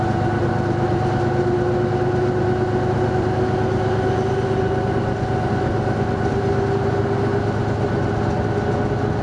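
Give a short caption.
DR1A diesel multiple unit running, heard from a carriage window.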